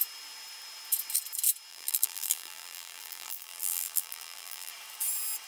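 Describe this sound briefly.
Rapid, irregular clicking, clinking and scraping of hand tools and small metal and plastic parts as a stereo system is taken apart, with scissors working at wiring on a steel chassis and circuit board.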